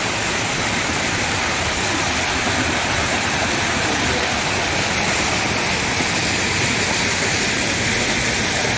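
Small forest waterfall splashing down into a shallow stream: a steady rush of falling water that cuts off suddenly near the end.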